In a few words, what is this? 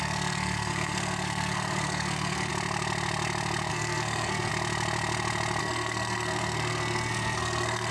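diesel engine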